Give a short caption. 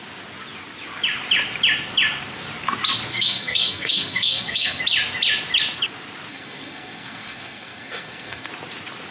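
Wildlife calls.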